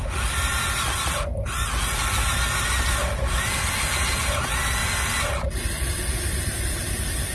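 Electric motors and gearboxes of a Huina RC model excavator whining as the boom and bucket move. The whine comes in short runs of about a second that start and stop, with its pitch rising and falling.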